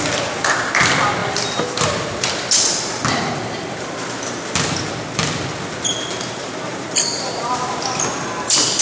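A basketball bouncing on a hardwood gym floor, with irregular thuds and several short, high sneaker squeaks.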